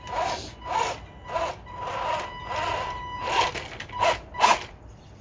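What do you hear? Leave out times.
Electric drive motor of a BWINE Q111 1:12 RC tank whining in a string of short throttle bursts, with its tracks scraping against firewood logs as it climbs over them.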